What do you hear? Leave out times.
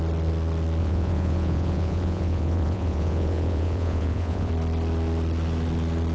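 Cessna 172's engine and propeller running at full takeoff power, a loud, steady drone heard inside the cabin.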